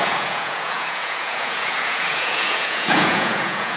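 Radio-controlled off-road car running on an indoor track: the high whine of its electric motor and gears comes and goes. There is a short thump about two and a half seconds in.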